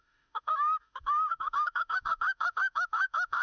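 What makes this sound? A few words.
goose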